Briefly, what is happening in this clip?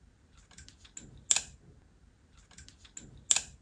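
Balisong (butterfly knife) flipped through the Y2K rollover again and again.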